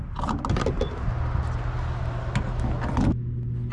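Clicks and knocks of handling inside a vehicle, over a steady low hum that sets in about a second in. One loud, sharp thump comes about three seconds in, followed by a lighter click.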